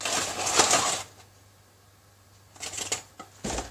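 Paper and cardboard rustling as icing sugar is shaken from its box into a bowl, for about a second. More rustling follows near the end, with a soft thump as the box is set down on a wooden board.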